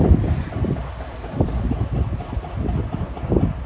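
Wind rumbling on the microphone, with a few soft thuds.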